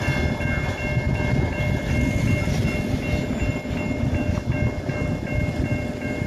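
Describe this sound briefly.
Freight train cars rolling away on the rails: a steady low rumble from the wheels, with faint high-pitched ringing tones held over it.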